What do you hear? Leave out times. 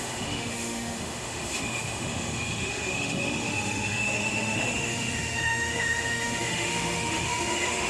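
CPTM 8500-series electric multiple unit pulling away from a station.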